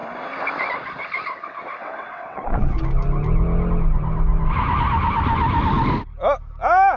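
Audi RS3's 2.5-litre turbocharged five-cylinder at high revs while its tyres spin and squeal, warming them up, with the car not fully under control. It grows much louder about two and a half seconds in and cuts off near the end, followed by two short revs that rise and fall.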